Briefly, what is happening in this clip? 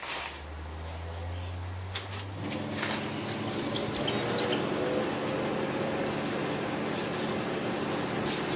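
Océ VarioPrint copier going through its power-on startup tests. A few clicks come first.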